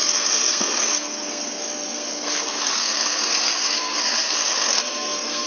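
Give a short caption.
Workshop noise: a steady machine hum under a constant hiss, with small tool and handling sounds from shutter assembly.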